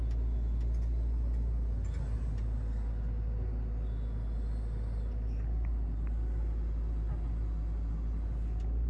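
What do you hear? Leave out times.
Tata Hitachi 120 excavator running steadily under digging load, heard from inside the operator's cab: a constant engine drone with a steady whine, broken by a few sharp knocks as the bucket digs and dumps soil.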